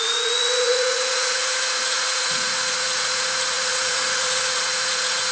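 Dremel rotary tool spindle spinning up to 30,000 RPM, finishing its rise in pitch in the first half-second, then running as a steady high whine with a sterling silver wire held in its collet. A faint low hum joins about two and a half seconds in.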